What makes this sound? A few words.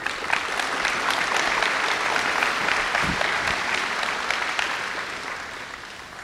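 applause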